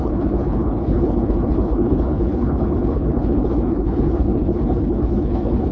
Soundscapes > Indoors
Saloon of an older boat without passengers
Soundscape of the saloon of an older bigger boat. Contains background engine noise and some ambience. Recorded using a phone microphone closer to the "engine side" of the saloon/boat.
Humming, Machinery, Noise